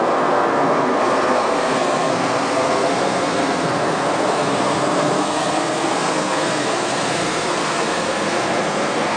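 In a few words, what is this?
ocean surf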